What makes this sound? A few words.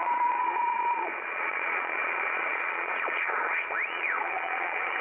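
shortwave radio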